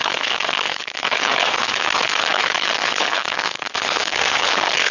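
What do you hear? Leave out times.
Inside the cabin of a Ford Fiesta R5 rally car at speed on gravel: its turbocharged engine running hard under a dense crackle of gravel and stones rattling against the underbody.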